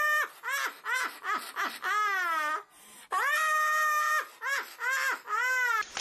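A high-pitched voice wailing. It holds one long note, then breaks into a run of short wavering cries, and the same phrase comes twice.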